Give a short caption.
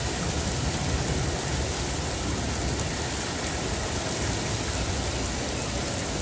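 Steady rain falling on a paved street, lawns and parked cars, an even hiss with no break.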